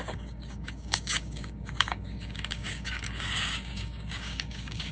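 Paper being handled: light rustling and crinkling with a few soft ticks, and a brief scratchy rasp of paper about three seconds in.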